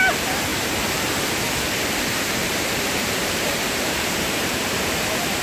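The Shaki waterfall's falling water, a steady, even rush that does not change.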